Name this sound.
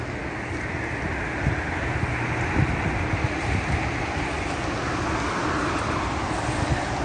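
wind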